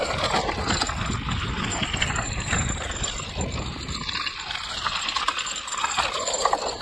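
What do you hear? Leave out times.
Hardtail e-mountain bike rolling down a rough dirt and stony trail: steady tyre and rattle noise from the bike over the bumpy ground.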